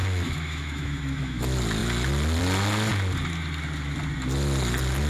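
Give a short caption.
Suzuki Samurai 4x4's engine revving hard under load as it pushes through deep mud, the revs climbing and dropping back several times.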